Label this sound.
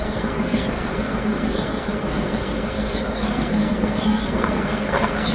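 rooster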